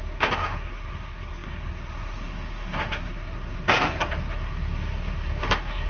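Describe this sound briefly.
Sany mini excavator's diesel engine running steadily as the boom and bucket move, with several sharp knocks scattered through.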